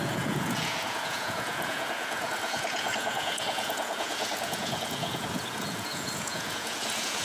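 Distant narrow-gauge steam train climbing towards the station, heard under wind buffeting an unshielded camera microphone; from about two and a half seconds in, for a couple of seconds, a quick even beat of about five a second comes through.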